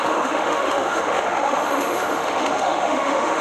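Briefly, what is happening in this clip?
Large-scale garden-railway model freight cars rolling past close by: a steady rumble of the wheels on the track with light clicking.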